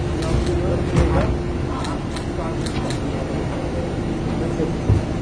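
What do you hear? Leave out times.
Indistinct voices of people greeting one another over a steady low hum.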